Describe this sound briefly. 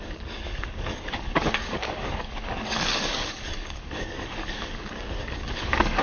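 Mountain bike rolling down a dry, leaf-covered dirt trail: tyres crunching over leaves and dirt and the bike rattling over bumps, with wind on the microphone.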